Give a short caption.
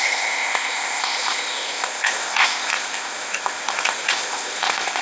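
Brushless electric RC speedboat running on the water.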